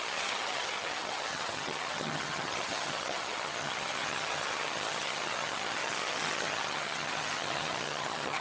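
Steady outdoor rushing noise, an even hiss like wind, flowing water or distant traffic, with one sharp click about two and a half seconds in.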